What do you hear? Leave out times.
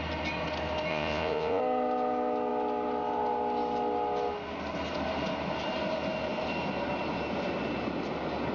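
Diesel freight locomotive's multi-chime air horn sounding for a grade crossing: a long blast, a short one and another long one, the last lower in pitch as the locomotives pass. Under the horn is the engines' rumble, and after it the wheels clack and rattle as the train rolls by.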